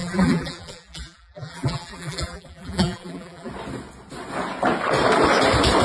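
Cardboard box bumping and scraping on a wooden floor as a large dog roots in it, with irregular knocks. A louder stretch of rough scraping and rustling near the end as the box is lifted and swung about at the dog's head.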